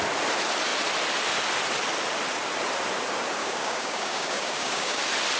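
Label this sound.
surf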